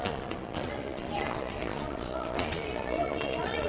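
A group of young girls running and hopping on a rubber floor mat, with scattered footfalls and children's chattering voices that grow busier near the end.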